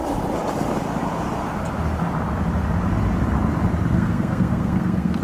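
2022 Ford F-150 Lightning electric pickup driving past on a snow-covered road: a low rumble of tyres on snow with no engine note, growing louder as it passes.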